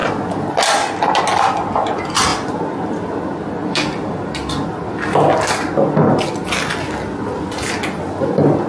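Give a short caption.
Hard plastic tissue box cover and its base plate handled on a wooden tabletop: a scattered series of short clicks and knocks as the pieces are lifted, fitted and set down.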